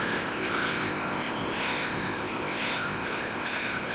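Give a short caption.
Electric angle grinder running continuously under load, its disc grinding the edge of a stone slab.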